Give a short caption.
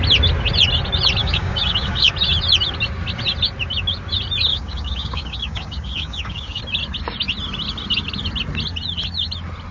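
A brood of baby meat-bird chicks peeping nonstop, many short, high, falling chirps overlapping.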